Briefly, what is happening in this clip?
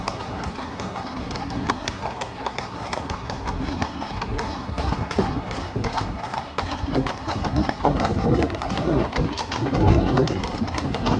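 Shod hooves of carriage horses drawing a landau, clip-clopping on the road in a quick, steady patter of many overlapping strikes.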